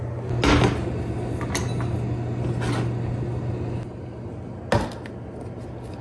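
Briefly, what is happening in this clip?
Kitchen food-prep sounds: scattered knocks, taps and clinks of pots, utensils and containers being handled.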